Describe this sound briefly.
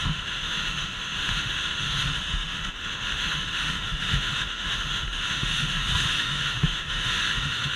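Steady wind blast on the microphone of a helmet-top action camera on a moving motorcycle, with the Bajaj Pulsar RS200's single-cylinder engine running underneath.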